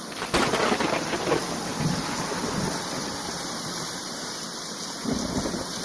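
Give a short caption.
Thunderstorm sound: steady rain hiss with rolling thunder.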